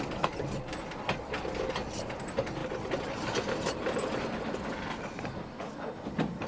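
Steam locomotive "Spreewald" shunting on narrow-gauge track: a steady mechanical rumble broken by irregular metallic clanks and knocks. Near the end a high, steady hiss sets in.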